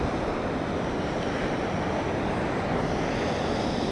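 Steady roar of wind and surf on a storm-swept beach, with wind buffeting the microphone. The sound is low and even, with no separate events.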